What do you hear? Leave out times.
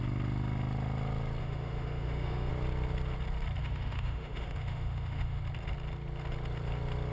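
Victory motorcycle's V-twin engine pulling up a winding mountain road, rising in pitch several times as the throttle is opened and dropping back as the rider eases off, under a steady rush of wind over the bike.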